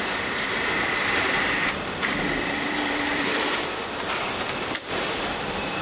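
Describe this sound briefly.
A rebar coupler press running: a steady mechanical whir with a held high whine and a lower hum.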